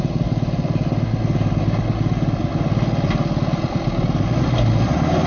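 Diesel engine of a Mitsubishi Fuso Canter light truck running steadily under load as the truck pulls up a rough stony track, with a fast, even engine beat that grows a little louder as the truck comes closer.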